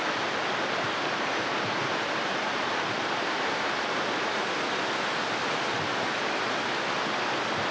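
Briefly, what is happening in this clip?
Steady rush of a waterfall pouring over rocks.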